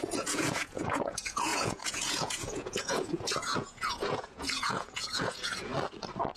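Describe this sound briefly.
Close-miked chewing of crunchy white freezer frost: rapid, irregular crisp crunches and crackles of ice breaking between the teeth.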